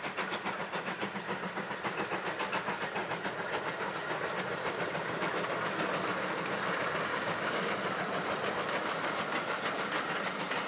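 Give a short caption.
Steam locomotive hauling a passenger train, its exhaust chuffing and hissing louder and louder as it approaches.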